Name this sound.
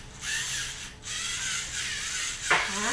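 toy robot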